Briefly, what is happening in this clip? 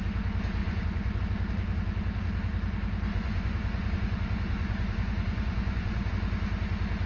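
ATV engine running at a steady, even speed with no revving.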